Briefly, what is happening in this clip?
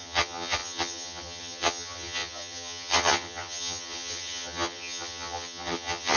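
Metal slotted skimmer knocking and scraping against a nonstick frying pan as egg and dal are stir-fried, an irregular series of sharp clicks over a faint steady frying hiss.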